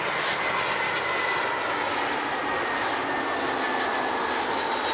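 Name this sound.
jet airliner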